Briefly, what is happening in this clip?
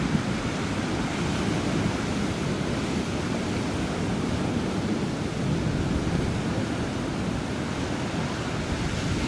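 Ocean surf breaking on a rocky shore, a steady rush of waves, with wind buffeting the microphone.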